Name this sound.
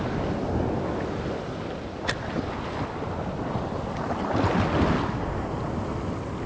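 ocean waves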